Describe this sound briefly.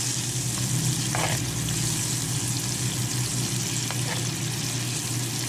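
Two beef steaks sizzling steadily in hot fat in a metal frying pan while a spoon bastes them, the spoon clicking against the pan now and then.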